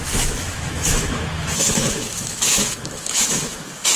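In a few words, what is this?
footsteps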